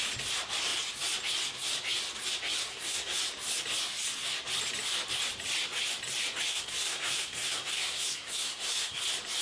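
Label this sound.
sanding block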